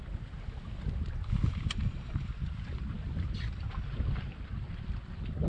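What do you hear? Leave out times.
Wind buffeting a boat-mounted action camera's microphone, a low rumble that rises and falls in gusts, with a few sharp light clicks.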